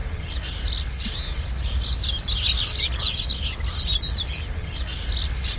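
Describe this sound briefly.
Wild birds calling and singing.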